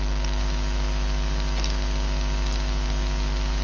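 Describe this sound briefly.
Steady electrical mains hum in the recording, with a stack of higher hum tones above it and light background hiss. A few faint clicks come through.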